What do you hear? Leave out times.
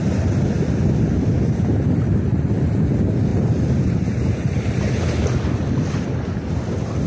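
Steady wind noise on the microphone over choppy sea waves washing against the shore.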